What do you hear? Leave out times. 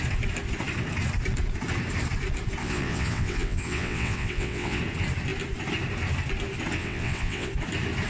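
Nobel NBL 4800F automatic 1+1 disposable face mask making machine running at production speed: fast, continuous mechanical clicking and clatter over a steady machine hum.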